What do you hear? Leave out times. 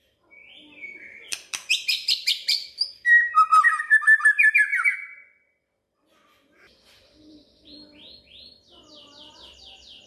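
White-rumped shama singing: loud bursts of rich, varied whistled phrases with sweeping notes and rapid trills, with short pauses between phrases.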